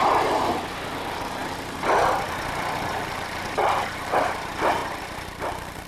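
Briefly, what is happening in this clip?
Killer whales blowing at the surface: short, breathy puffs of exhalation.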